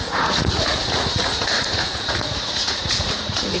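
Footsteps hurrying down a flight of stairs: a quick, uneven series of knocks, the loudest about two-thirds of a second in.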